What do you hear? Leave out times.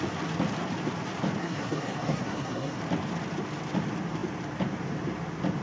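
Heavy rain pelting a moving car's roof and windshield, heard from inside the cabin, mixed with the hiss of tyres on the wet highway.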